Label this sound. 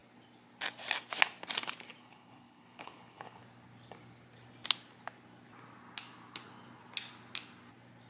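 plastic bag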